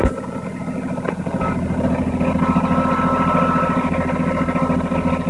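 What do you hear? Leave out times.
Compact tractor's engine running steadily at low revs.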